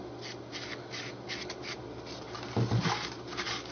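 Paper towel dabbing and rubbing paint onto a painted foam sculpture: a run of soft, scratchy papery strokes, with a couple of low knocks about three seconds in.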